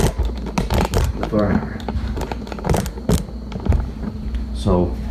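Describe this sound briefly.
Handling noise of wires and a plastic prop hammer's casing being fitted together, with rustling and crinkling and a short stretch of indistinct speech.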